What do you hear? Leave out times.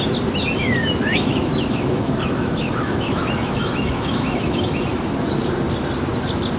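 Songbirds chirping in short, quick, sliding notes, scattered irregularly with a few brief flurries, over a steady hiss from the Canon T3i camera's recording.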